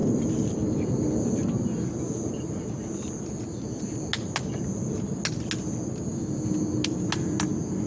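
Steady high chirring of night insects over a low murmur of background noise. From about halfway through, seven short sharp clicks come, mostly in pairs about a quarter second apart.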